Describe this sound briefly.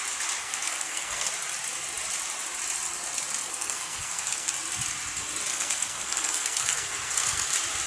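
N-gauge model trains running on the layout's track: a steady, fine rattling clatter of small wheels over the rail joints and points.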